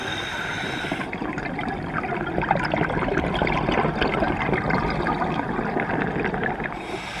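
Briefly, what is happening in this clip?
Scuba breathing heard underwater.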